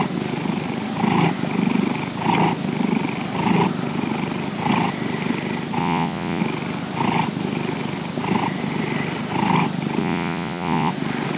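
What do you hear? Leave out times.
Domestic cat purring steadily and faintly.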